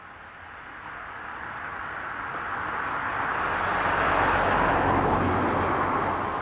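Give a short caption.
A vehicle going by.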